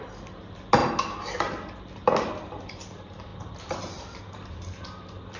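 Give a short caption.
Dishes and a spoon clinking and clattering, the sounds of rice being eaten from a bowl.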